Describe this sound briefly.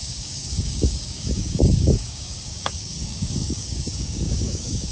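Steady outdoor background of low rumble and hiss.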